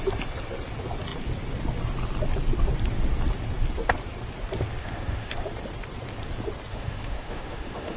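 Underwater hydrophone sound of J Pod southern resident killer whales: a low rumble under a crackle of scattered sharp clicks, with one stronger click about three and a half seconds in and no clear call.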